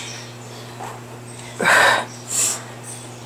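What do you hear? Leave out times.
Sharp, forceful exhalations from women doing ab crunches, breathing out on the effort of each rep.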